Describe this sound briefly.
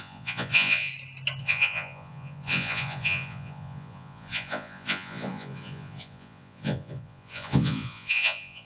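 Hand ratchet and metal tools clicking and clinking against engine parts, in irregular bursts with short metallic rings.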